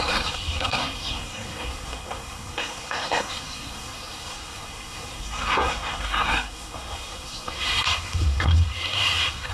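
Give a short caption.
A spiral auger bit with a wooden handle turned by hand, boring through a thin wooden board: irregular creaks and sharp wooden clicks.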